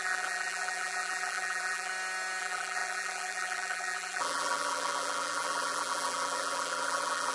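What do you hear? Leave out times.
Sandblasting in a blast cabinet: a steady hiss of air and abrasive from the blast gun over the steady hum of an electric motor, whose pitch shifts abruptly a few times. The blaster is running short of air pressure.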